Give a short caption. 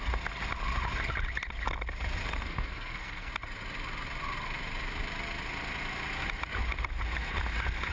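Racing kart engine running under load, its pitch rising and falling through corners and straights, heard from a helmet-mounted camera with heavy wind rumble on the microphone.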